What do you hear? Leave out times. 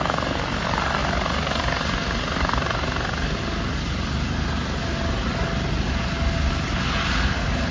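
Air-ambulance helicopter touching down and running on the ground with its rotor turning: steady turbine and rotor noise with a fast, low, even beat.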